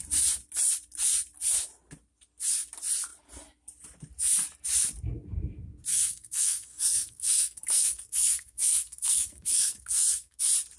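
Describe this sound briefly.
Trigger spray bottle squeezed rapidly, misting water onto plant leaves.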